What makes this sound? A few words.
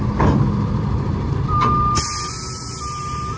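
reversing alarm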